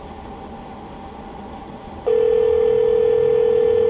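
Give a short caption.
North American telephone ringback tone heard over the line.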